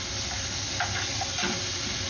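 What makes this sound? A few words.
stir-fry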